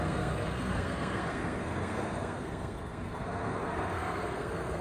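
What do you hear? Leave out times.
Road traffic going by, with a steady low engine hum underneath.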